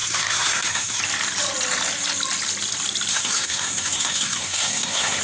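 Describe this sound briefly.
Water gushing and splashing from a small submersible pump's jet into a plastic tub of water, over the pump's steady low hum.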